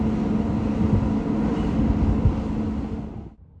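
Wind rushing on the microphone over a steady low mechanical hum, cutting off suddenly near the end.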